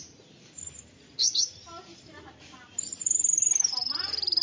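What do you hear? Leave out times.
Male Van Hasselt's sunbird (kolibri ninja, 'konin') singing.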